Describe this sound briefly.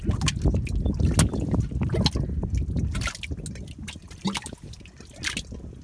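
Mud pot bubbling.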